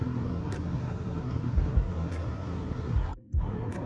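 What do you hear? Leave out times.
Light aircraft's piston engine running steadily at takeoff power, heard from inside the cabin during the takeoff roll, with a few short knocks.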